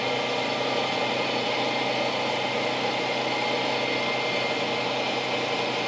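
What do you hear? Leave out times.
A steady mechanical hum, like a small motor running, made of many fixed tones with no change in pitch or level.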